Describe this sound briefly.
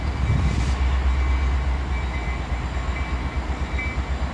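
EMD SD70 diesel locomotive's two-stroke V16 engine running with a deep steady rumble as the locomotive pulls a freight train slowly out.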